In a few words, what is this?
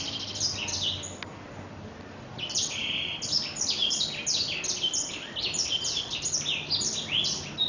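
songbird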